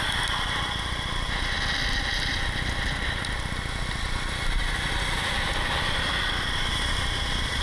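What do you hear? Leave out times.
Road traffic heard from a moving bicycle: a steady rush of wind and road noise.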